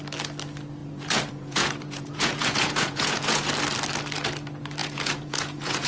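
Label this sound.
plastic bag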